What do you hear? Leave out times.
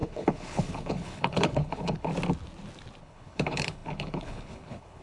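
Socket ratchet turning a battery terminal nut on a cable lug: faint, irregular clicks and knocks in a few short clusters.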